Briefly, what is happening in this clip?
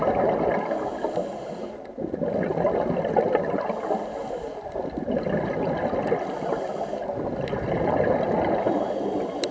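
A scuba diver breathing through a regulator underwater. Each breath brings a hiss of drawn air.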